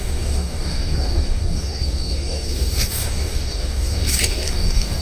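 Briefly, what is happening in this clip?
Steady high chirring of night insects, over a low rumble and a few light clicks from a handheld phone being moved.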